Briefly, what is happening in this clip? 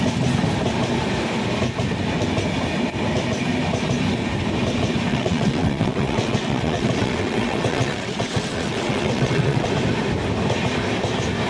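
Mewar Express passenger train running at speed, a steady rumble of coaches with the clickety-clack of wheels on the rails.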